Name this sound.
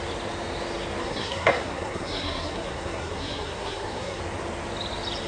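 songbird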